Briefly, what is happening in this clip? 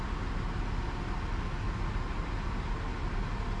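Diesel engine of a Grove mobile crane running steadily under load while it holds a suspended chiller of about 125,000 lb.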